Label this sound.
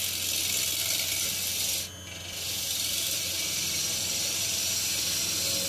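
wood lathe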